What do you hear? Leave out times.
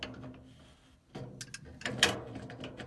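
Metal clicking and scraping from an immersion spanner working on the octagonal head of an immersion heater as it is tightened into a copper hot-water cylinder.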